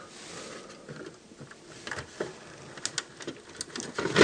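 Irregular small clicks and taps of a screwdriver and fingers on plastic snap-in clips and a small circuit board inside a CD player's case, as the board is worked loose. The clicks come a few at a time, with a louder click near the end.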